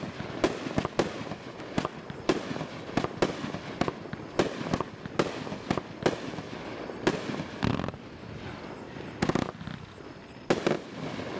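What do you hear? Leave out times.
A 30-shot 500-gram consumer firework cake (Great Grizzly 'Ben Drankin'') firing.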